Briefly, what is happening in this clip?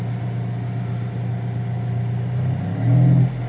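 Alfa Romeo 4C Spider's 1.75-litre turbocharged four-cylinder idling, heard from inside the cabin.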